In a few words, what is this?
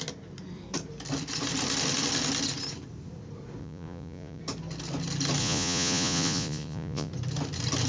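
sewing machine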